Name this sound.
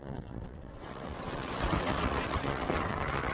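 wind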